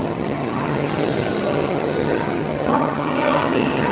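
Electric RC race trucks with 21.5-turn brushless motors running laps on a carpet oval. Their high-pitched motor and gear whine slowly rises and falls in pitch as the pack circulates, over a steady hiss of tyres and running gear.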